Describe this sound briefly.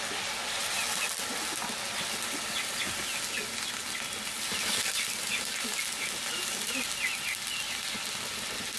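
Chicken curry sizzling and frying in a wok over a wood fire, a metal ladle stirring and scraping in the pan.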